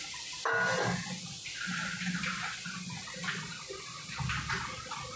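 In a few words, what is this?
metal dish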